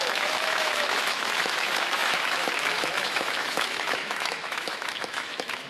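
Studio audience applauding, dense clapping that stays full for several seconds and thins out near the end.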